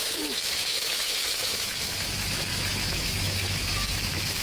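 Eels frying in a wok of bubbling oil over a wood fire: a steady sizzle, mixed with the patter of light rain.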